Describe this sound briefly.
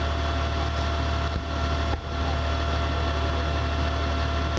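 Steady engine drone at idle.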